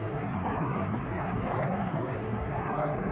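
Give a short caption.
Boeing F/A-18 Super Hornet's twin General Electric F414 turbofan engines in flight: loud, steady jet noise, heaviest in the deep low end.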